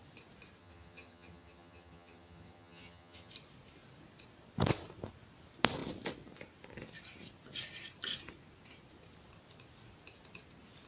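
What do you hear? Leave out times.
Metal palette knife working oil paint on a sheet of paper: faint ticks and scrapes throughout.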